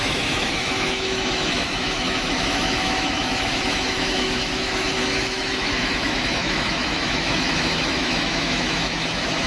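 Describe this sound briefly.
Large log band sawmill running steadily, its blade cutting lengthwise through a big log, a continuous high-pitched machine noise.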